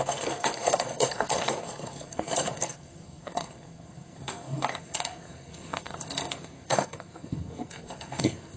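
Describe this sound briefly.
Small real hazelnuts clattering against one another in a plastic bag as a hand rummages through them.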